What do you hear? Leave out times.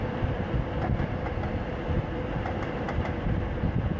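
Steady mechanical rumble with a constant hum.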